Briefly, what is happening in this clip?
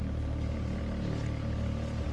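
Off-road vehicle engine running steadily at low revs, a continuous low rumble.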